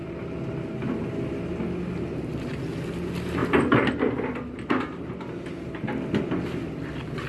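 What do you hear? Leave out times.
Kato HD512 crawler excavator working: its diesel engine runs steadily.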